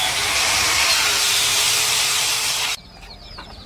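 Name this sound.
rubbing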